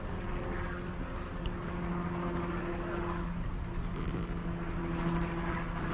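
Steady engine drone: a low hum held at one pitch over a rumble, slightly louder in the second half.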